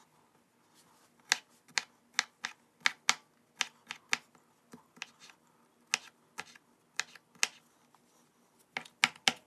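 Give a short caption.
Santoku knife chopping garlic cloves directly on a hard countertop: irregular sharp knocks of the blade on the surface.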